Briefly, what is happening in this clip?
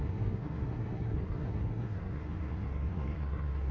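Engine and road noise of a truck or similar large vehicle, heard from inside its cab while driving, a steady deep drone with no clear changes.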